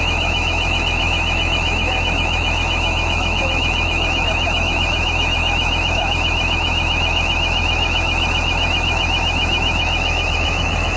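Continuous rapid warbling alarm tone from the travel warning alarm of an EvoQuip Colt 600 tracked mobile screen, warning that the machine is tracking. Under it runs the steady low hum of the machine's diesel engine.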